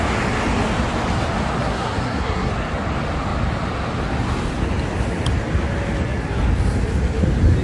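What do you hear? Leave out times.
Road traffic passing on a city avenue, a steady rumble and hiss of cars and tyres, with wind buffeting the microphone.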